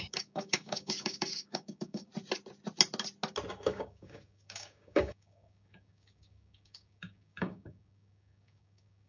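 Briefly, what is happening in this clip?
Small metal spoon stirring a dry oatmeal, cocoa and seed mix in a glass container: scattered scrapes and taps.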